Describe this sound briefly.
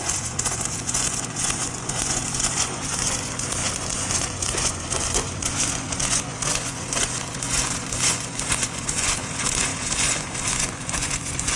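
Aluminum stick electrode arc welding an aluminum T-joint: the arc crackles steadily.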